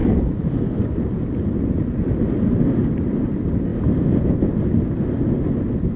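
Wind rumbling steadily on a bike-mounted action camera's microphone, under the noise of the mountain bike rolling slowly over a gravel track.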